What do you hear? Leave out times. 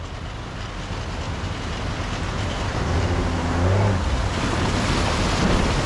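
Tiller-steered outboard motor driving a small skiff, revving up and down several times as the throttle is worked through surf, over the rush of water and wind.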